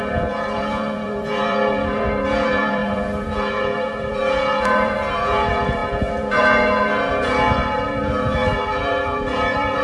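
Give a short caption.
Church bells ringing a continuous peal, strokes following one another steadily with their ringing tones overlapping.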